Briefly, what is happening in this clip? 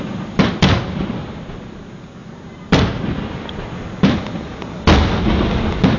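Aerial firework shells bursting in a rapid, irregular series of about twenty booms, sometimes two in quick succession. Each boom trails off in a rolling echo.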